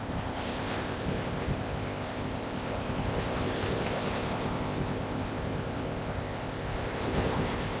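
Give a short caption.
Ocean waves and surf.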